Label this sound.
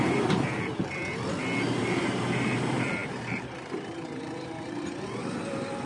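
backhoe loader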